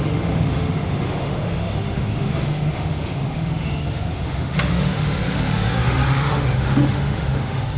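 A steady low rumble, with two sharp clicks, one about four and a half seconds in and one near the end.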